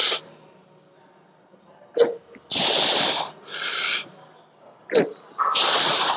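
A man breathing hard through a heavy set of shoulder presses: sharp, hissing breaths every second or two, and two short strained grunts, one about two seconds in and one about five seconds in.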